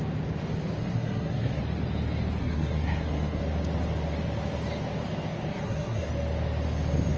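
Steady city traffic noise with a constant low rumble.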